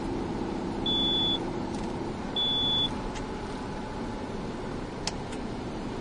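Steady road and engine noise inside a car cruising on an expressway. Two short, high beeps sound about a second and a half apart, and a single click comes about five seconds in.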